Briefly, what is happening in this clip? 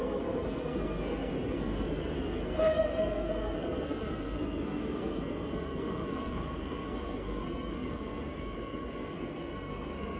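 Madrid Metro train pulling into an underground station: a steady rumble of wheels and motors.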